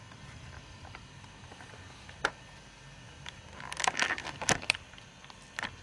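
Handling noise of a camcorder held against bedding: scattered clicks, and a short burst of crackling rustle about three and a half seconds in, over a low steady hum.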